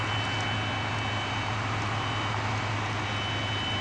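Steady low rumble of idling emergency vehicles and road noise, with a faint, steady high-pitched tone above it.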